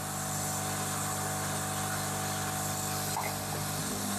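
Hot-air SMD rework station blowing steadily, a hissing air stream over a fan hum, as it heats a 2R2 SMD inductor coil at about 370 degrees to desolder it from an LED TV main board. A brief small click comes about three and a half seconds in.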